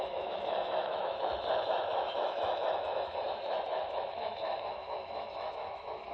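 Model train running along the track, heard from a camera riding on it: a steady whirr and rattle of motor and wheels on the rails, easing off slightly in the last few seconds.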